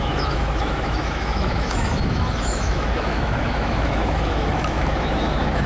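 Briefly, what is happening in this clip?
Steady low rumble of an idling engine.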